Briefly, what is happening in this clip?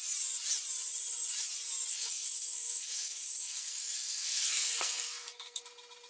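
Angle grinder with an abrasive disc cutting into a steel bar clamped in a bench vise: a loud hissing cut that swells and eases in a repeating rhythm.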